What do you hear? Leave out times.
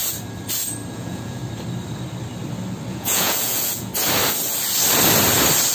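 INGCO pneumatic air washing gun spraying a fine mist of water driven by compressed air: a steady hiss in long bursts while the trigger is held.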